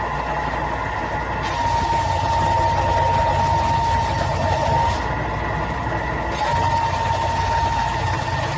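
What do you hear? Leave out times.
Ryobi benchtop belt sander running with a steady whine, as a steel bar is pressed against the moving belt in about four long passes, each adding a harsh grinding noise.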